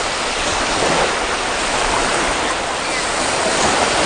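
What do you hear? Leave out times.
Waves breaking and washing up a beach.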